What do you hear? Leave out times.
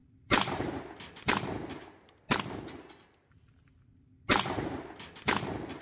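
Remington 1100 12-gauge semi-automatic shotgun firing birdshot in quick succession.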